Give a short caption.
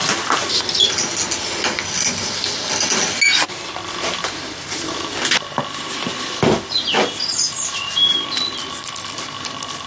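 Hammer striking wooden dowels into wood.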